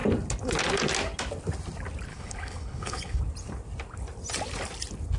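Small rowboat being backed slowly with oars: a few knocks and water splashes, a cluster of them about half a second in, over a low steady rumble.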